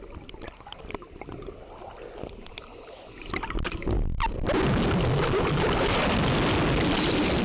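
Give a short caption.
Rushing water of a water-park rapids ride heard through a waterproof camera that dips under and up out of the flow.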